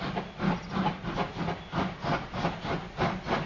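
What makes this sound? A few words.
steam locomotive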